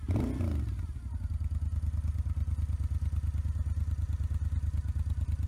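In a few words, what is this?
motorcycle engine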